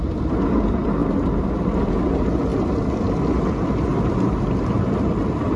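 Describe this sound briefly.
Drive-through car wash machine working over the car, heard from inside the cabin: a steady mechanical whir with rushing water.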